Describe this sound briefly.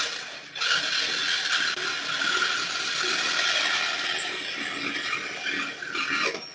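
A saw cutting through the metal exhaust pipe under a car to take off its catalytic converter.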